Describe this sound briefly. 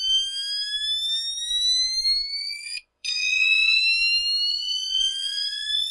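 System Sensor CHSWL chime strobe sounding its Whoop tone. A short steady high beep gives way to slow upward-sweeping whoops.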